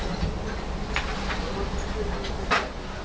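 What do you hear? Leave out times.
Scattered knocks and clunks inside a locomotive cab.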